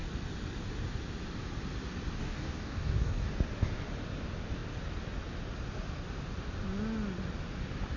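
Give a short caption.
Steady rush of the fast-flowing Baker River, with wind buffeting the microphone.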